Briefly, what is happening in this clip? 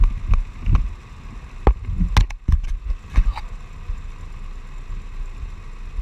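Steady mechanical hum.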